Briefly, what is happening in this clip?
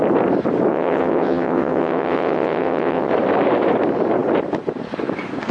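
Steam locomotive LMS 48151, a Stanier 8F 2-8-0, pulling away with its train out of sight.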